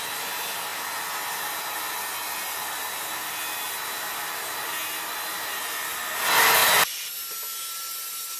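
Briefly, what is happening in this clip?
Makita cordless circular saw ripping plywood along a guide rail, with a vacuum drawing dust from it.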